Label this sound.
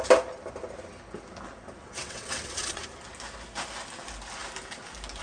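newspaper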